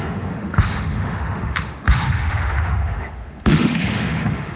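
Aerial firework shells bursting: sharp booms about a second or so apart, the loudest about two seconds in and just before the end, each trailing a rolling echo, with a thinner crack between the first two.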